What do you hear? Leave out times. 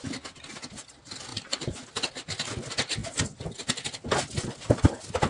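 Utility knife scratching and cutting through old burlap and dry straw stuffing in a barber chair backrest, a run of small crackling scratches and clicks.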